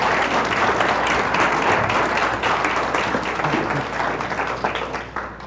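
Seminar audience applauding, a dense patter of many hands clapping that fades out near the end.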